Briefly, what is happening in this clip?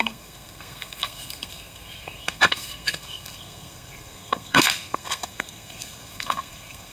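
Plastic soda bottle crinkling and crackling in the hands as it is pierced with a heated nail.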